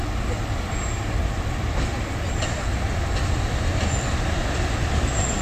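Low, steady rumble of a JR Freight EF210 electric locomotive running light at slow speed through the rail yard, with a few faint clicks through the middle.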